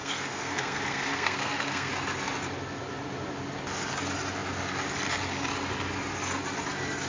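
Toy bullet train running around a plastic track, its small motor whirring steadily.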